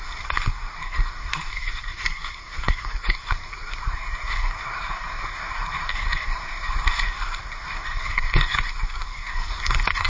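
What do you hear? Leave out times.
Mountain bike riding fast over a dirt forest singletrack.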